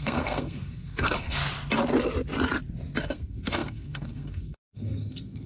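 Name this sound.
ladle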